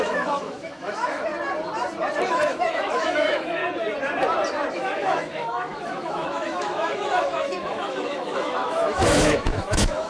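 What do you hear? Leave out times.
Crowd chatter in a packed room: many voices talking over one another, with men repeatedly calling out "Başkan!" to get the candidate to look their way, as press photographers do.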